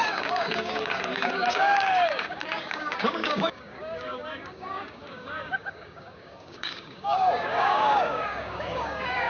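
Baseball game chatter: players and fans shouting and calling out. About six and a half seconds in comes the single sharp crack of a bat hitting the ball, followed by louder yelling.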